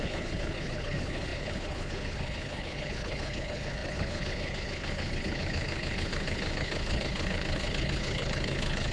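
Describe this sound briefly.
A sailing yacht's inboard diesel engine idling steadily, heard from inside the cabin below deck as an even low hum.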